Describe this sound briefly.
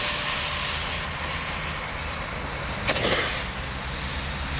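Pack of Funke A firecrackers going off.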